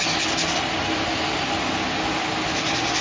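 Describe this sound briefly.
Paintbrush scratching across primed corrugated cardboard as blue paint is dabbed and brushed on.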